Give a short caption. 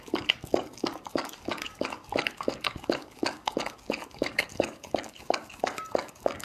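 A dog lapping the broth of rice-cake soup from a bowl.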